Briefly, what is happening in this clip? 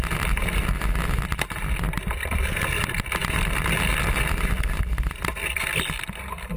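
A bicycle ridden over dirt jumps, heard through a camera mounted on its frame: a loud continuous rumble of the knobby tyres on packed dirt and the rattling frame, with frequent knocks from bumps and landings.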